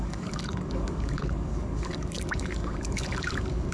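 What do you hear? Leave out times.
Steady low rumble of moving river water.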